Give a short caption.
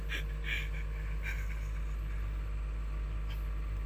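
Excavator's diesel engine running steadily, a low even rumble heard from inside the operator's cab.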